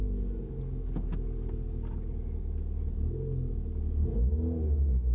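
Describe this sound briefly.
Ford Fiesta ST's 1.6-litre turbocharged four-cylinder engine starting at once and running steadily, with a few small changes in pitch. It starts and runs normally with a replacement body control module fitted.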